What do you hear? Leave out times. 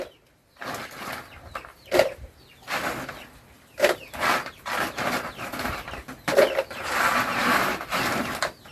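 Dried salted fish rustling and clicking as handfuls are scooped from a basin and dropped into a plastic container: a run of short dry crackles and taps.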